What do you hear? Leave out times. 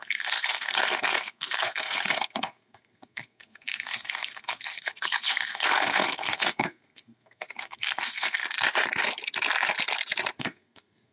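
Foil trading-card packs of 2014 Topps Chrome football being torn open and crinkled by hand, one after another: about eight bursts of crackling tearing separated by short pauses.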